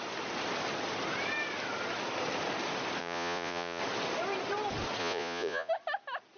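Heavy rain pouring down onto paving, a loud steady rushing hiss that cuts off suddenly about six seconds in.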